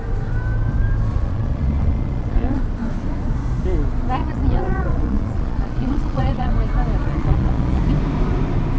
Av. Panorama, Panorama, León, Gto., Mexico - Nieves de Panorama, 18 de junio 2021.
Panorama Icecreams, June 18, 2021.
There is a street stand where you can gen icecreams from natural fruits made by the Mr. who attends you at the business. His name is Mickey.
I made this recording on June 18th, 2021, at 6:01 p.m.
I used a Tascam DR-05X with its built-in microphones and a Tascam WS-11 windshield.
Original Recording:
Type: Stereo
Es un carrito de nieves hechas de frutas naturales por el mismo señor que te atiende. Se llama Mickey.
Esta grabación la hice el 18 de junio de 2021 a las 18:01 horas.